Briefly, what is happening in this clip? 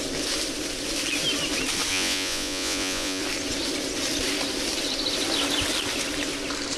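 Rainforest ambience: a bird repeating short high chirps over a steady low drone, with scattered faint rustles and clicks from the branches.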